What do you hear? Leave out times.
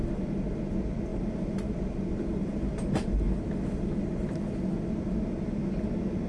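Cabin noise of a jet airliner taxiing: a steady low rumble of engines and wheels.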